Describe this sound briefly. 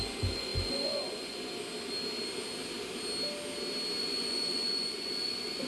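Homemade electric jet engine running on a test stand.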